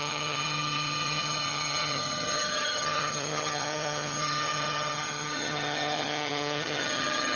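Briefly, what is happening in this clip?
6090 CNC router spindle carving a coin medal with a fine bit: a steady machine whine.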